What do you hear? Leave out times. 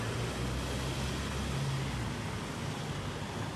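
A motor vehicle drives past.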